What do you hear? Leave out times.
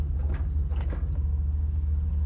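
Tow truck's engine running steadily, a constant low rumble.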